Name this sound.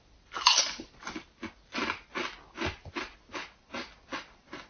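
chip chewing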